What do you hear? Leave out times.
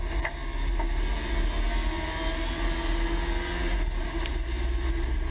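Trabant two-stroke twin-cylinder engine running and revving, heard from inside the stripped race car's cab over a heavy low rumble.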